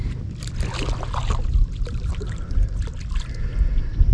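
Small channel catfish splashing at the water's surface as it is reeled in on a bobber rig and lifted out of the water, with a thump near the end.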